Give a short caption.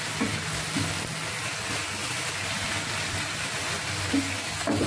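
Gongura (sorrel) leaves sizzling as they are stir-fried without oil in a nonstick pan, stirred with a wooden spatula. The sizzle is steady.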